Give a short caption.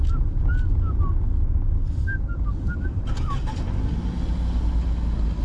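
Car engine and cabin rumble from inside the car as it creeps through a parking lot and sits idling.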